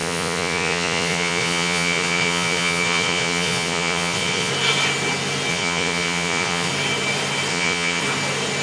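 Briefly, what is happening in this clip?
Steady machine hum.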